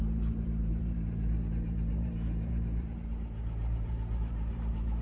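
An engine running at a steady idle: a low, even hum that does not change.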